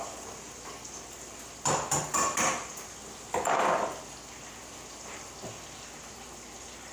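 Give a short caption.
Pots, pans and utensils clattering and knocking on a gas stove at irregular intervals.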